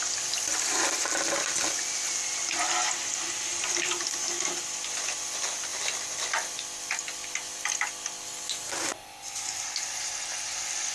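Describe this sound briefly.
Potato wedges deep-frying in hot oil in a wok.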